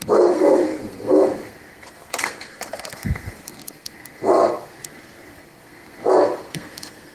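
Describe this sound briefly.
A dog barking.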